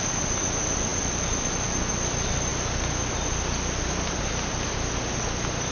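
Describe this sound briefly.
Steady, high-pitched insect chorus of the Amazon rainforest at dusk, one shrill even tone that holds unchanged throughout.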